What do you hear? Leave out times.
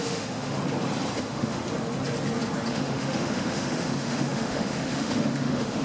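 Small boat's engine running steadily under way, with water rushing along the hull.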